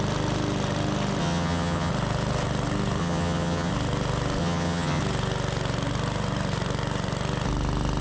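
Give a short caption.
A PowerSmart 144cc OHV gas push mower running at full speed while mulching tall grass; the engine holds steady without bogging down under the load.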